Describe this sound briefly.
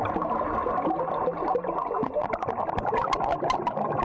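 Underwater sound as picked up by a submerged camera: a continuous gurgling and bubbling of exhaled air rising through pool water, with scattered sharp clicks.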